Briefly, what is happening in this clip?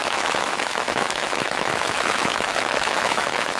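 Steady rain falling: an even hiss with many separate drop hits throughout.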